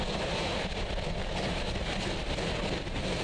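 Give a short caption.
Victorian Railways A2 class 4-6-0 steam locomotive approaching with its train, a steady running noise that holds level throughout, with wind buffeting the microphone.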